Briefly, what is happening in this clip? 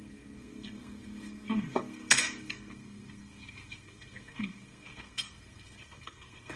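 A metal fork clinking and scraping against a glass bowl of crushed Hot Cheetos, with scattered sharp clinks.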